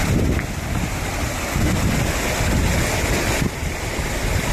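Shallow stream running over rocks beside a small waterfall, with wind gusting on the microphone and the splashing of people wading through the water.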